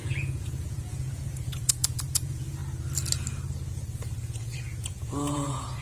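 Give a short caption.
A motor idles with a steady low hum throughout.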